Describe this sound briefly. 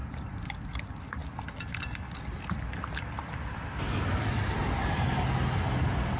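Dog eating raw ground meat from a stainless steel bowl: a run of wet chewing and licking clicks.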